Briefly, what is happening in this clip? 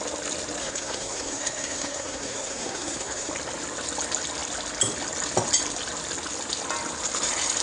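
A metal fork scraping and tapping on a ceramic plate as it pulls cooked chicken off the bone.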